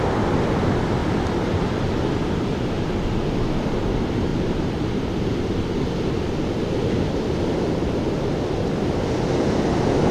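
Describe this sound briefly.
Ocean surf breaking in a steady, low rush of whitewater, with wind blowing across the microphone.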